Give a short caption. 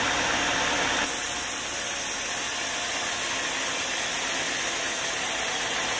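Band sawmill running steadily, its blade cutting through a young teak beam.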